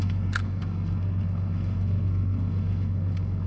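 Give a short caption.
Steady low hum of the kayak's integrated 45-pound-thrust electric trolling motor running in spot-lock to hold position against the current.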